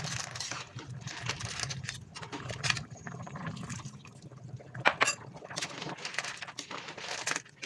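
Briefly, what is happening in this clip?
Seafood in thick Padang sauce boiling in a pan, bubbling and popping irregularly.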